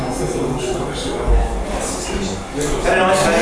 Court-St.-Étienne, Belgique - Filmmaking
Film production, in an old school transformed in a police station. The film is called "La Forêt" and it's a 6 times 52 mn (Nexus Production). The recording contains timeouts, and three shootings (3:12 mn, 10:49 mn, 14:37). It's a dumb sequence when a murderer is waiting to be interrogated. Thanks to the prod welcoming me on the filmmaking.